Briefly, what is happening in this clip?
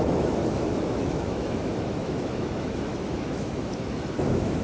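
Steady heavy rain with rolling thunder.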